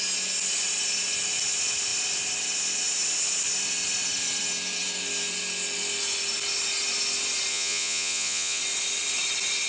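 Akaido 18-volt brushless cordless circular saw with a 125 mm blade, cutting through a wooden board. The motor and blade make a loud, steady whine throughout the cut.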